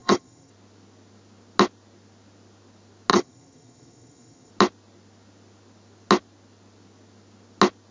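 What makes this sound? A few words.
metronome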